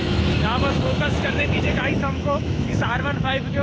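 A motorcycle ridden along a road: a steady low engine and wind rumble on the microphone, with voices over it.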